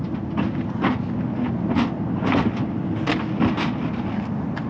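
A series of knocks and clunks as items are set down and handled at an RV's open storage bay, the loudest about two and a half seconds in. A steady low hum sits underneath.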